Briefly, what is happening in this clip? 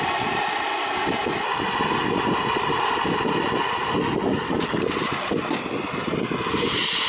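Two handheld propane torches burning with a steady, fluttering flame roar as they heat a knife blade.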